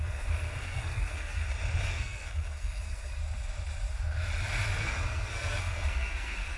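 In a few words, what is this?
snowboard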